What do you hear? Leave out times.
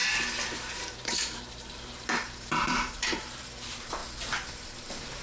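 A wooden spoon stirs and scrapes gandules, onion and sofrito in a stainless steel Instant Pot inner pot, knocking against the pot several times.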